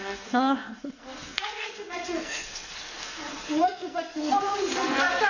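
Children's voices chattering and exclaiming over the crinkling and rustling of plastic candy wrappers as hands dig through a pile of sweets.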